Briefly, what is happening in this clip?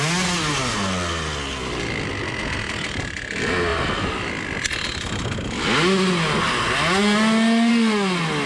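Two-stroke dirt bike engine revved in short repeated bursts.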